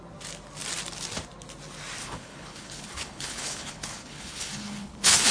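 A Kanjivaram silk saree with zari weaving rustling and swishing as it is handled and spread out by hand. The swishes are uneven, and the loudest comes near the end.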